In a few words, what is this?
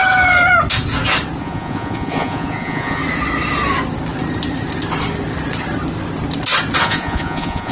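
rooster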